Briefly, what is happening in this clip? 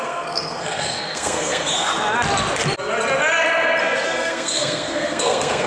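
Indoor basketball game on a wooden court: the ball bouncing and players' and bystanders' voices calling out, echoing in the large hall.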